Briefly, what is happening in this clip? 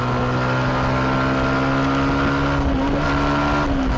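Yamaha YZF R125's 125 cc single-cylinder four-stroke engine running hard at high revs, with small steps in pitch at gear changes.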